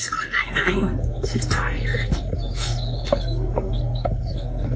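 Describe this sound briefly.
Baby chicken chicks peeping.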